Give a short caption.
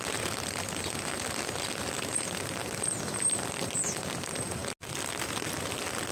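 Steady light rain falling, an even hiss with many separate drops ticking.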